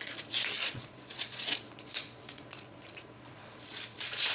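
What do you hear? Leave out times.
Kitchen food-prep noises: a plastic bag crinkling and tearing, containers being handled, and knocks of a knife on a wooden cutting board.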